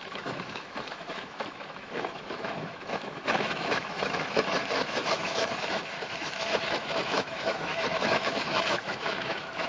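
Thin lake ice breaking up against the hull of a G3 aluminum boat, a dense crackling and crunching of shattering, scraping ice, with an outboard motor running underneath. It grows louder about three seconds in.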